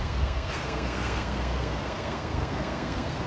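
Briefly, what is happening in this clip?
Steady roar of a busy street-food stall beside road traffic.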